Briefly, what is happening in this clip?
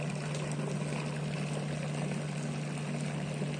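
Electric mixer running steadily with a constant hum, whipping eggs and oil into mayonnaise as the oil is added.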